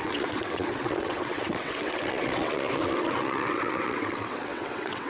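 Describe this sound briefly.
City street traffic: cars passing slowly along a shopping street.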